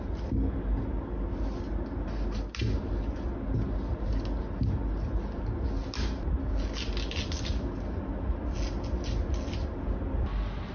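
Kitchen knife cutting a head of broccoli on a wooden chopping board: a few dull knocks of the blade on the board, then a run of crisp cuts through the stalks and florets, over a low steady hum.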